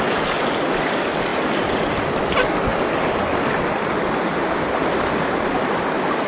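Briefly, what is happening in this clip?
Steady rush of a fast river current foaming over rocks in a shallow riffle, an even, unbroken water noise.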